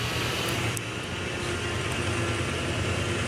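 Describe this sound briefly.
2012 KME fire engine's diesel engine idling steadily in the firehouse bay.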